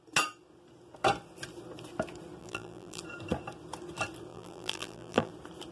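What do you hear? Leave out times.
A utensil tapping and scraping against a glass blender jar of thick meat paste, in scattered clicks.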